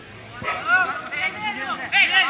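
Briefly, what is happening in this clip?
Shouting voices of players on a grass football pitch during a match, coming in several bursts, with a few short knocks between them.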